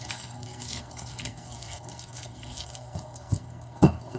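Wet bulgur kubba dough being squeezed and patted into a ball by hand: faint soft squishing and tapping, with a sharper knock about four seconds in as the dough is set down and pressed on the surface.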